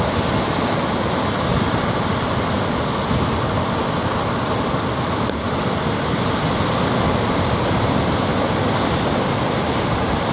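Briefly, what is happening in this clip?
Steady rush of rough surf and wind, with wind buffeting the microphone.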